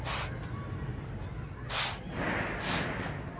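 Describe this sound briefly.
Roti cooking on a hot iron tawa.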